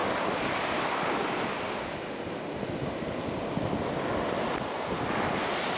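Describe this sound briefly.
Surf washing onto a sandy beach.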